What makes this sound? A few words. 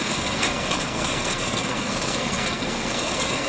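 canning machinery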